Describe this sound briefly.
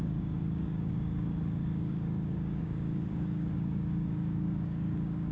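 Harley-Davidson V-Rod Muscle's 1250 cc Revolution V-twin running at a steady, nearly constant engine speed while riding. The exhaust is Vance & Hines Competition Series slip-ons with the catalytic converters removed.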